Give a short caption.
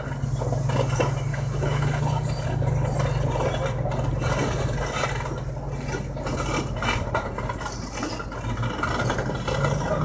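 Heavy diesel engine of mining equipment running steadily with a low, even drone, with many small knocks and rattles over it.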